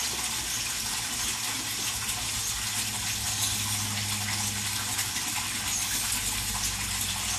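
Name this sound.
refrigerant hose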